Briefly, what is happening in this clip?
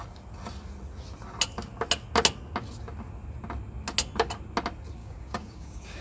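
Irregular sharp metal clicks and clinks of locking pliers working a spring hose clamp onto a rubber power steering hose, over a low steady hum.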